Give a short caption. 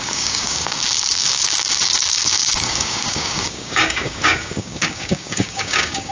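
Breaded mushroom strips deep-frying in hot oil.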